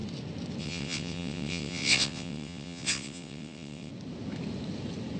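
Steady low wind rumble on the microphone, with short sharp scrapes of a knife against the rock about two and three seconds in.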